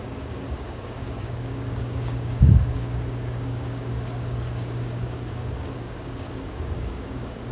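Pencil writing on paper: faint short scratches and taps of the graphite strokes over a steady low hum. A single dull low thump about two and a half seconds in.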